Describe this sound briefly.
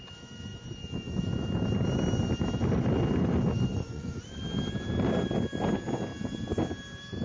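Model Heinkel He 162 jet in flight.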